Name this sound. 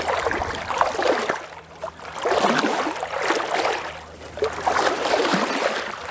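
water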